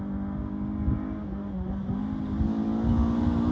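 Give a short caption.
Rally car engine at racing speed on a gravel stage, revving up and dropping back through gear changes and growing louder as it approaches.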